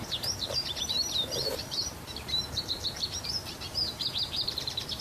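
A songbird singing a long, rapid run of varied high chirps and short whistled notes, ending in a fast trill.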